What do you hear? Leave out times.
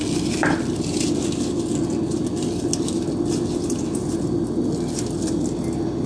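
Sliced onion being dropped and spread by hand over raw chicken wings in a metal baking pan: faint rustling and patter.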